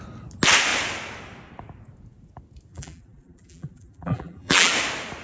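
Two gunshots about four seconds apart, each a sharp crack followed by a tail that dies away over about a second.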